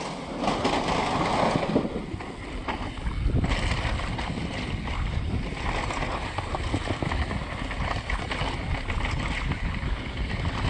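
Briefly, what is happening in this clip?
Onboard sound of a mountain bike descending a trail: wind buffeting the microphone over tyres rumbling on gravel, dirt and roots, with the bike rattling and knocking over bumps throughout.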